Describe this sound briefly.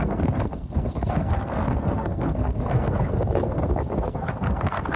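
Strong wind buffeting the microphone: a loud, gusty rumble.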